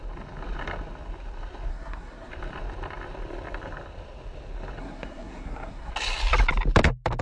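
Longboard wheels rolling steadily on a concrete garage floor, a constant rumble with wind buffeting the microphone. Near the end a louder rush, then a rapid string of sharp knocks and clatter before the sound cuts off.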